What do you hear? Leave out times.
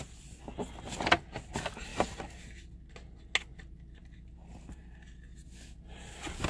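Irregular clicks, knocks and rustling.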